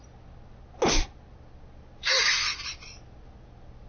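A person sneezing: a short sharp burst about a second in, then a longer breathy sneeze a little after two seconds.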